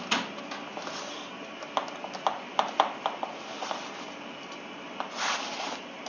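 Hands pressing and smoothing raw pizza dough out to the edges of a metal pizza pan: faint soft swishes of palms rubbing over the dough, with a run of small light clicks in the middle.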